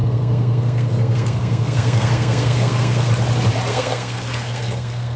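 Midea twin-tub washing machine's wash motor starting and running with a steady low hum, its pulsator churning water and clothes in the wash tub on the final rinse. The splashing grows louder about one and a half seconds in.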